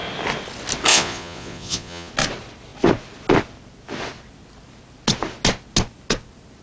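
Scattered sharp knocks and clunks of debris and props on a foley stage: about ten separate hits spread over several seconds, the last four in quick succession.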